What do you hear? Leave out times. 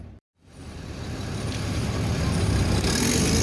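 Cummins ISBe 6.7 inline-six diesel of a city bus running with a straight-through (open) exhaust, heard on board.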